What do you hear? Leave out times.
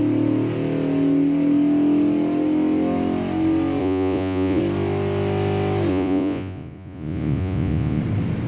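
363 cubic-inch Ford small-block stroker V8 with FAST EFI running under load on an engine dyno. It runs loud and steady at speed.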